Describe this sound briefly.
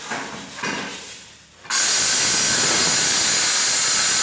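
Handheld circular saw cutting a strip of toilet-partition board.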